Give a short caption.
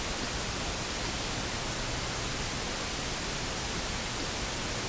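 Steady, even hiss of the recording's own noise floor.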